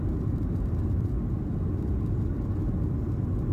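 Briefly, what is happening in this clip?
Steady low rumble in the cabin of a Boeing 737-700 taxiing, its CFM56-7B engines at idle.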